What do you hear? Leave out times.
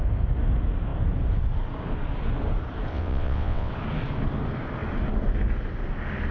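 Airbus A340-600's four Rolls-Royce Trent 500 jet engines at climb power just after takeoff.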